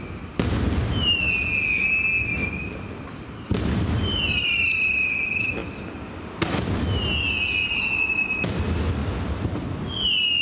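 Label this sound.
fireworks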